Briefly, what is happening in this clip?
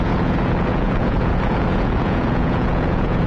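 Ultralight trike's engine running steadily in flight, with heavy wind rush on the microphone.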